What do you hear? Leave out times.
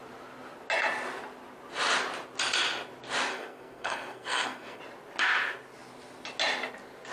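Gearshift lever of a 1941 Allis Chalmers C transmission being worked by hand through the gears: a run of a dozen or so short metallic clunks and scrapes as the gears slide in and out of mesh. The owner feels the transmission isn't quite right.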